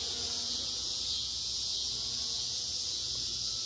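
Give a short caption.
Blade mCP X BL2 micro RC helicopter in flight, its brushless motor and rotor giving a high, insect-like buzzing whine that shifts in pitch as it manoeuvres, over a steady high chirring background.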